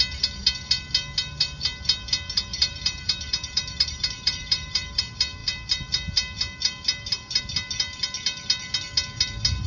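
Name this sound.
train bell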